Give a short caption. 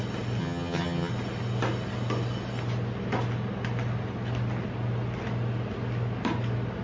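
Metal spatulas tapping and scraping on the steel cold plate of a rolled-ice-cream pan as ice cream is spread flat.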